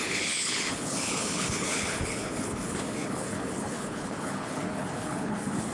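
Whiteboard being wiped with a duster: a rubbing swish, loudest about half a second in, then softer wiping.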